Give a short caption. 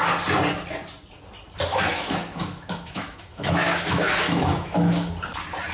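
Bath water splashing and sloshing in a tub as an animal is washed.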